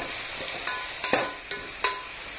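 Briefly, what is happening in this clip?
Chopped tomatoes and onions sizzling in hot oil and ghee in a pressure cooker pot, stirred with a steel spoon that scrapes and knocks sharply against the pot a few times.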